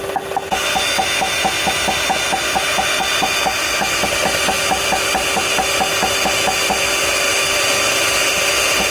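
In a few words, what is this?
hand mixer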